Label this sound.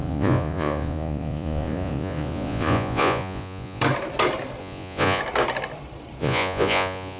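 mountain coaster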